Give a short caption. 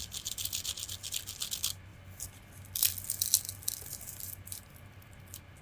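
Close-miked crackling and crunching of crisp Indonesian fried snacks (gorengan) being torn apart by hand and bitten into. It comes as a string of sharp clicks and short crackly bursts.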